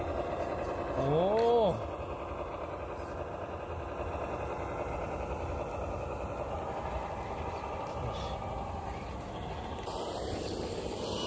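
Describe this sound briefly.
Electric RC scale rock crawler's motor and gearbox whining as it crawls, the pitch wavering and swelling with the throttle, with tyres scraping and clicking over rock.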